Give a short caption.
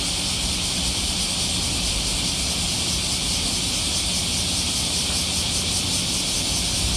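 A steady, high-pitched insect drone with a fast pulsing texture, typical of a summer cicada chorus, over a low rumble.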